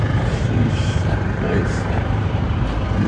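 A vehicle engine running nearby: a steady low rumble under a hiss.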